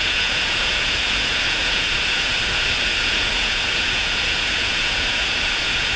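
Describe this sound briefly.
Steady rushing of a mountain stream's current, a constant hiss of water.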